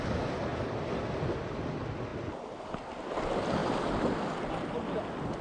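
Sea waves washing against a rocky shore, with wind buffeting the microphone; the wash swells louder about three seconds in.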